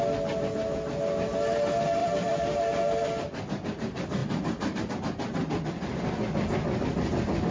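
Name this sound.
steam locomotive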